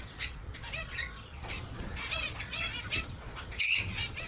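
A flock of small caged birds, lovebirds among them, chirping busily with many short, quick calls. One loud, shrill shriek stands out about three and a half seconds in.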